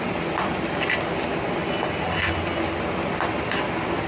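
A steel spoon clicking lightly against a glass bowl, about six small ticks spread over a few seconds, as thick green chutney is scooped out, over a faint steady background noise.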